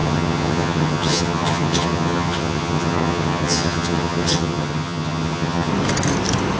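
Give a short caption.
Scattered light clicks and ticks of small repair tools and fingers handling the opened iPhone 5's internal parts, over a steady low background hum.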